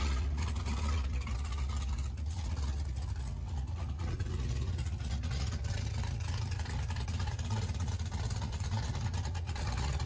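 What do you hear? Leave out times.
Freshly built, cammed 6.0 L LS2 V8 of a 2006 Cadillac CTS-V running at a steady idle, with a deep, even exhaust note.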